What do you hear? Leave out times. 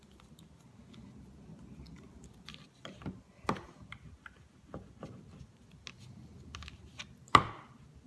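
Scattered knocks and taps from a small plastic rolling pin and hands working flower paste on a plastic cutting mat laid on a steel table.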